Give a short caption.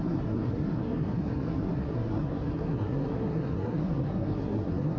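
Jet airliner cabin noise in cruise flight: a loud, steady rush of engine and airflow with a low, even hum, heard from a window seat inside the cabin.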